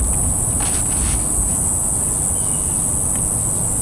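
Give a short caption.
Steady high-pitched chorus of insects.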